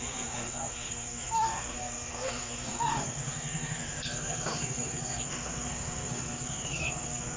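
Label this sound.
rooster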